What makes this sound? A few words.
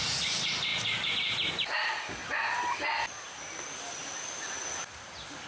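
impacts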